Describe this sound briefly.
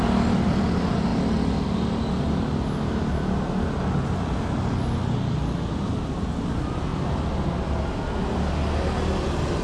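Road traffic: engines of passing vehicles humming steadily, rising and falling as they go by.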